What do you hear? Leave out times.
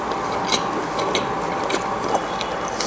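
Close-miked chewing of a slice of wild mushroom truffle oil pizza: wet mouth clicks and soft crackles.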